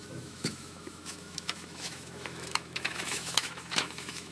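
Light clicks and taps of plastic LEGO pieces being handled, then the rustle and flap of a paper instruction booklet being picked up and opened. The clicks come more thickly in the second half.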